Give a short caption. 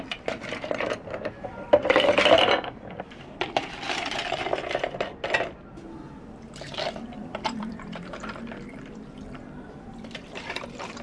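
Drink preparation at a cafe counter: a quick run of sharp clinks and taps of hard objects against cups and utensils.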